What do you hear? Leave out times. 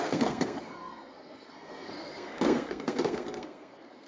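Aerial fireworks shells bursting.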